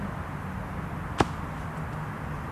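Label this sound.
crack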